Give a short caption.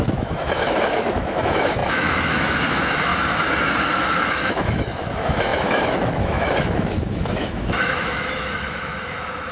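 Passenger train passing close by: a steady low engine hum as it arrives.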